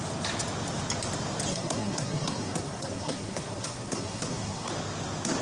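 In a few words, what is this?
clicks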